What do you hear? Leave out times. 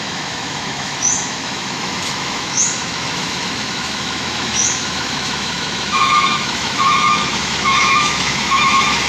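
Mercedes-Benz 917 truck's diesel engine running as the truck drives up, its sound growing louder as it comes close.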